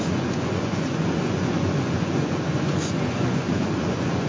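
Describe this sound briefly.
Penbbs 500 fountain pen nib writing on lined paper: a faint scratch of the nib, with a few brief, sharper strokes here and there.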